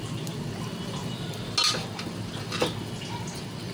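Kitchen clatter: two sharp knocks about a second apart, the first much the louder, as the kachori balls are set into the cups of the oiled appe pan, over a faint steady low hum.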